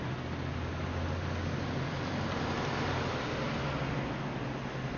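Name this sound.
road traffic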